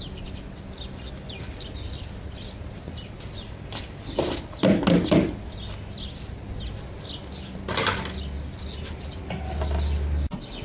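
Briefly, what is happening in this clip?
Small birds chirping faintly throughout, with a few sharp knocks and clatters.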